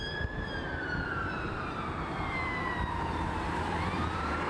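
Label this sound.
fire engine siren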